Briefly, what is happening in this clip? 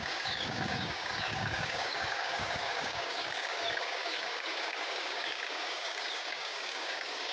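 Heavy tropical rain pouring steadily, a dense hiss.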